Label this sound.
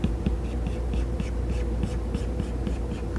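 stylus on tablet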